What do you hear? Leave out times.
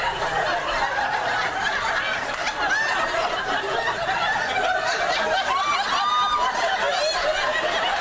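Studio audience laughing, many voices at once, sustained at a steady level.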